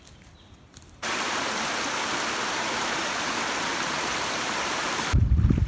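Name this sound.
waterfall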